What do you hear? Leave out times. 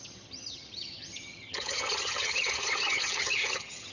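Small birds chirping repeatedly.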